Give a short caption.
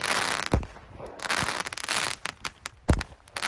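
Aerial fireworks going off: many sharp bangs in quick, uneven succession, with stretches of crackling between them.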